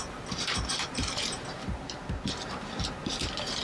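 Hands smoothing and pressing gathered jersey fabric and curtain tape on a wooden table. Faint fabric rustling with soft, irregular little taps.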